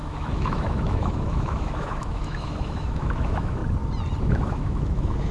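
Wind buffeting the microphone over shallow water, with water splashing around legs as someone wades through the shallows.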